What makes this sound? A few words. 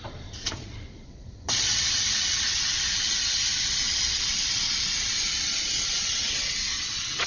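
compressed air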